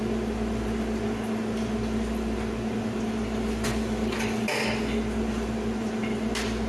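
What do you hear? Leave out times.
Steady electric hum of a kitchen fan.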